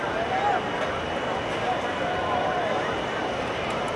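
Indistinct, distant voices of people in a stadium over a steady background noise. No words are clear.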